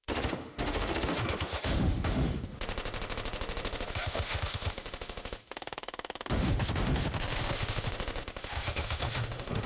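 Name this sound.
gunfire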